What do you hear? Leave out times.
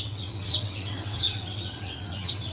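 Kecial kuning, a Lombok white-eye, giving sharp high 'ciak' calls over and over.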